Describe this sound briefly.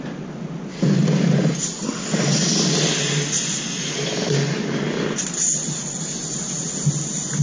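CO2 inflator hissing into a Maxxis Aggressor tubeless mountain bike tire through its Presta valve: a short burst.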